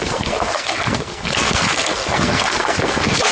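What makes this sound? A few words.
kayak paddle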